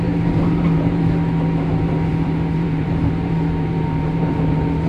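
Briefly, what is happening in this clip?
Running sound inside a JR Kyushu 103 series 1500 subseries motor car: the MT55 traction motors whine in several steady tones over the rumble of the running gear, the pitch sinking slowly as the train runs along.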